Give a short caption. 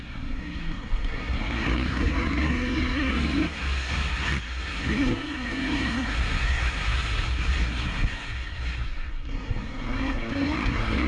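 Kawasaki KX450F four-stroke single-cylinder motocross engine revving hard, its pitch climbing and dropping again and again as the rider opens the throttle, shifts and backs off into corners. Heavy wind buffeting on the helmet-mounted microphone.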